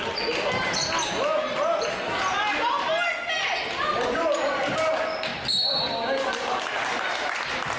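Basketball game in a gym: a ball bouncing on the hardwood floor amid overlapping shouts from players and spectators, all echoing in the large hall.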